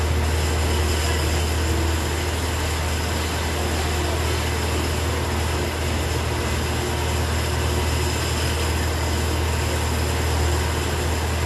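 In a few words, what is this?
hum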